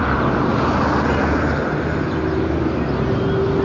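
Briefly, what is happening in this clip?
Road traffic: motor vehicle engines running and passing.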